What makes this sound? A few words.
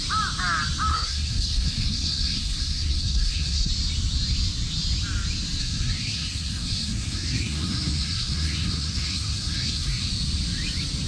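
crow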